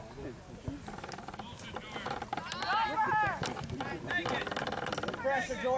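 Voices shouting across an open soccer field during play, several calls overlapping, loudest about halfway through and again near the end.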